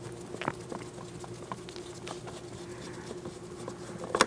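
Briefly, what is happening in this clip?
A few faint, scattered clicks and scrapes of a screwdriver turning the screw that holds the rubber buttstock pad on a VR80 shotgun, over near-silent room tone.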